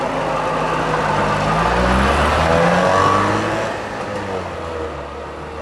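Trabant 601S's two-stroke two-cylinder engine running, then revving up as the car pulls away, rising in pitch and growing louder. From about three and a half seconds in it fades as the car drives off.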